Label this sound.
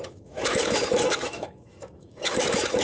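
engine pull-starter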